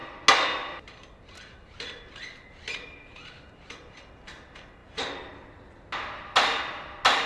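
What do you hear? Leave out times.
A hammer striking a metal handrail in a series of ringing blows.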